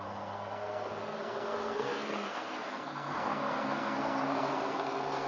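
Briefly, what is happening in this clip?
1963 GMC Crackerbox cabover's turbocharged Detroit Diesel 6-71, a two-stroke inline-six, running under load as the truck drives up and passes close, growing louder.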